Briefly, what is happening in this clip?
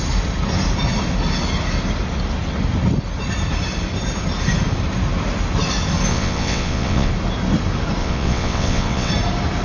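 Freight train tank cars rolling past close by, a steady heavy rumble with the wheels clicking over rail joints.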